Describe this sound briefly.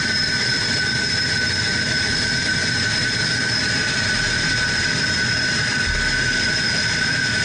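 Compressed air hissing loudly and steadily through a hyperbaric decompression chamber's valves, with two steady whistling tones over the rush.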